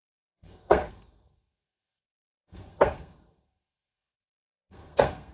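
Three steel-tip darts thudding one after another into a Winmau Blade 5 bristle dartboard, about two seconds apart, each a short sharp thud.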